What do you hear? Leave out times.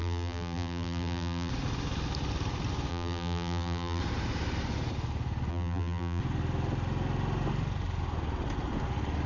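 Royal Enfield single-cylinder motorcycle engine and exhaust running under way as the bike pulls off and rides along.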